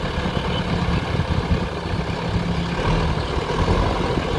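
Diesel engine of a JCB backhoe loader running steadily as the machine drives slowly forward with a heavy concrete culvert pipe on its front loader bucket.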